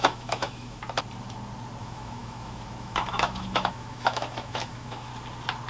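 Irregular clicks and light taps of a DSLR camera body and lens being handled and fitted together, bunched in a few quick groups, over a faint steady hum.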